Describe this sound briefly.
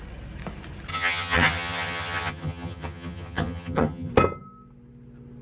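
Home cooking sounds.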